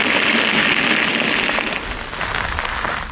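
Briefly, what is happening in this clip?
Bicycle tyres crunching over a gravel road while riding, a loud, steady rushing noise picked up by a handlebar-mounted camera.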